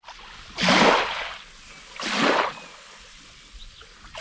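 Two paddle strokes through seawater from a stand-up paddleboard, each a short splashing swish, about a second and a half apart.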